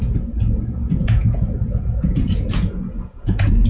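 Typing on a computer keyboard: quick, irregular keystrokes, with a brief pause a little past three seconds in before the keys start again.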